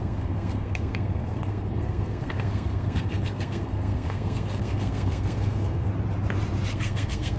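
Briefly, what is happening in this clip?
Gloved hands wiping a motorcycle brake-fluid reservoir cap and its rubber diaphragm with a cloth.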